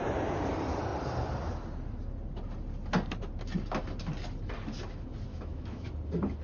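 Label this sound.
cabin ambience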